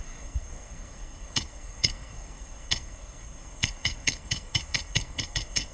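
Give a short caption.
Airsoft rifle, an HPA-powered MTW, firing sharp snapping shots.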